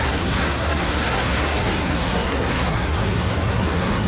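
Freight train of tank cars rolling past close by: loud, steady rumble and rattle of wheels on the rails.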